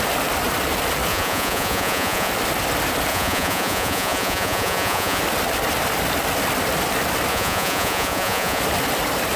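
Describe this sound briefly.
Water of a natural stream running steadily, an even hiss that never pauses or changes.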